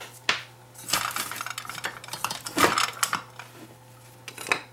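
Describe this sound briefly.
Workbench handling sounds: small clicks, taps and light metallic clatter as a camcorder viewfinder circuit board and a soldering iron are picked up and moved.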